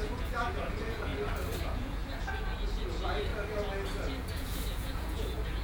中山區永安里, Taipei city - In the restaurant
In the restaurant, Traffic Sound
Binaural recordings